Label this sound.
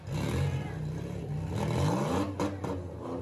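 car engine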